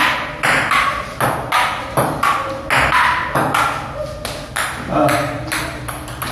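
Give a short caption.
Table tennis rally.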